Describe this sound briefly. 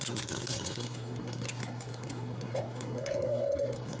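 Clear plastic bags of diamond-painting rhinestone drills crinkling and rustling as they are handled.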